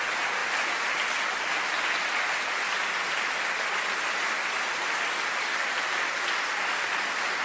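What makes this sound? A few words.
applause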